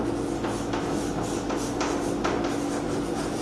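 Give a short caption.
Chalk writing on a chalkboard: a string of short, irregular scratchy strokes and taps as letters are written, over a steady low hum.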